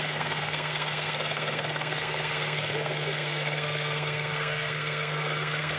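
Homemade single-seat helicopter's engine and main rotor running at high power as it lifts off and hovers just above the ground: a steady drone with a strong, even low hum and no change in pitch.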